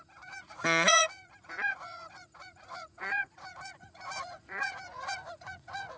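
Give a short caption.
A flock of Canada geese honking continuously overhead. Several loud, close honks from a hunter's goose call break in at intervals, calling the flock in.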